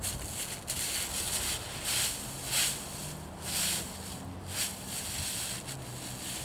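Footsteps crunching through dry fallen leaves, a short rustle roughly once a second, over a steady rumble of wind buffeting the microphone.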